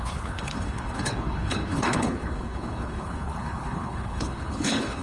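Light metal clinks and knocks from the kerosene heater's steel burner chamber being handled, the two loudest about two seconds in and near the end, each ringing briefly, over a steady low rumble.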